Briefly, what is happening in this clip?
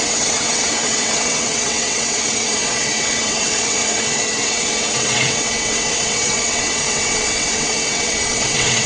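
VAX 4000-100A minicomputer running: a steady whir of its cooling fans and spinning DSSI disks, holding several fixed tones.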